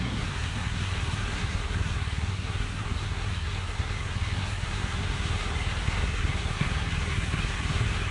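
BMW R1200GS Adventure's flat-twin boxer engine running at a steady, even speed with no revving. A constant hiss lies over it.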